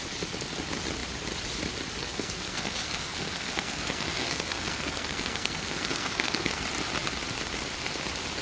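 Heavy rain pouring steadily, an even hiss with a low rumble underneath.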